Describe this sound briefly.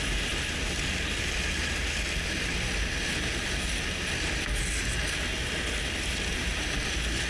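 Snowmobile running along a packed snow trail: steady engine and track noise.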